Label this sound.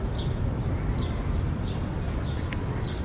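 outdoor ambience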